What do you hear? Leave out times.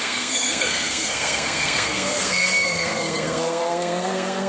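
Rally cars at full speed on a tarmac stage: engines revving hard, the pitch climbing and dropping again and again through gear changes.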